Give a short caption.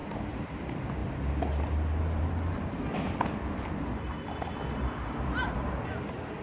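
Tennis rackets striking the ball during rallies.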